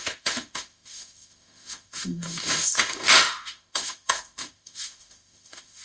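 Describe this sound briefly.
A deck of tarot cards being shuffled by hand: an irregular run of soft flicks and slaps as cards slide off the deck.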